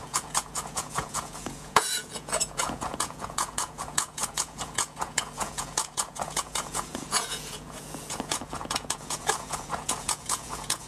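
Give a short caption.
Chef's knife chopping garlic cloves on a wooden cutting board.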